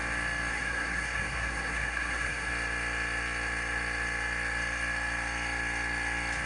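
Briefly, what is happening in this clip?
Electric vacuum pump running steadily, drawing the air out of a vacuum chamber as the pressure falls toward about a tenth of an atmosphere.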